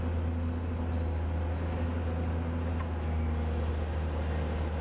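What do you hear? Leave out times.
Diesel engine of a long-reach demolition excavator running steadily under load, with a deep hum.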